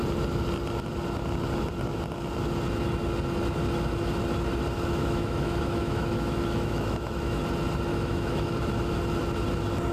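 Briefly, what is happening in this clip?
Aircraft engine noise heard inside the cabin: a steady, loud drone with several held tones.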